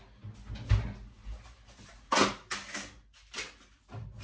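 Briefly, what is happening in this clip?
Kitchen handling noises.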